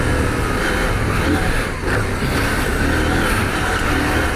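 CF Moto 800MT's parallel-twin engine running steadily under load as the motorcycle rides a gravel trail.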